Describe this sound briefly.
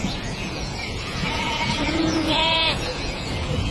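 A flock of sheep bleating, several calls overlapping.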